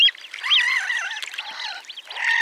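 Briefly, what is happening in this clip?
A common moorhen giving about a dozen short, sharp calls that come faster and faster.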